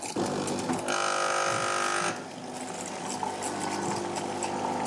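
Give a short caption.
Lelit Grace PL81T espresso machine's vibratory pump buzzing steadily while the machine is primed, pushing water out through the wand into a cup.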